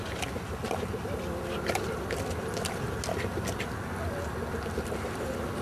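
English Mastiff chewing and biting into a raw pork butt: irregular sharp clicks and crunches, the loudest about three seconds in, over a steady low background noise.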